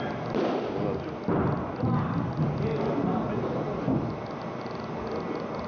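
Two sharp impacts about a second apart, the first the loudest, followed by indistinct voices.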